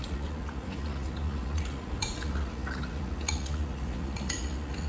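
Eating sounds: chewing, and a few light clicks of a metal spoon against a ceramic soup bowl, over a low steady hum.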